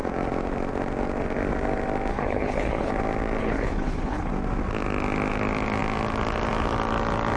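Sport motorcycle engine running at road speed from the rider's seat; the engine note eases a little about three and a half seconds in, then climbs steadily as the bike accelerates.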